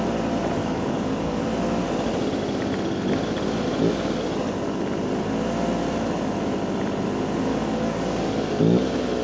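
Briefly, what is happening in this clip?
Stihl BR 430 backpack blower's two-stroke engine running unevenly, its pitch wavering up and down.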